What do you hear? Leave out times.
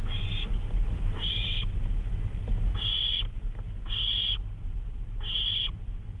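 Barn owl calling.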